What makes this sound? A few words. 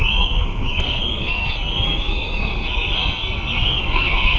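osprey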